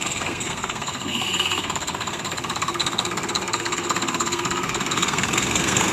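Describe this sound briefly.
Diesel tractor engine running with a steady knocking clatter, while its hitched trolley is tipped up to dump its load.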